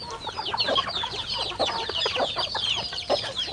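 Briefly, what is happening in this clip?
A flock of chickens clucking and calling, over a continuous stream of short, high, falling peeps from chicks.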